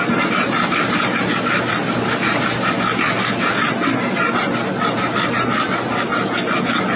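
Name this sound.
dog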